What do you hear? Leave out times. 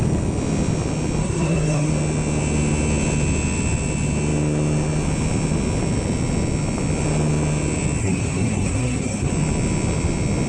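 Electric motor and propeller of a HobbyZone Super Cub radio-control plane running under power, heard from a camera mounted on the plane: a steady high whine over the rush of wind on the microphone.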